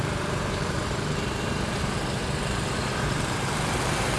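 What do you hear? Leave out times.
Petrol engine of a Toro all-wheel-drive walk-behind lawn mower running steadily, a continuous low engine hum.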